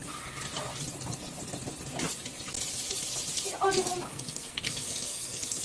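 Kitchen faucet running a steady stream, with water splashing over mushrooms in a metal colander and into the sink as they are rinsed by hand.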